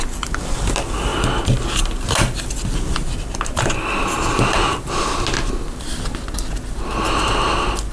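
Small plastic clicks and taps as the Timekettle M2 translator earbuds are lifted out of their plastic charging case and the case is handled, with one sharper click about two and a half seconds in.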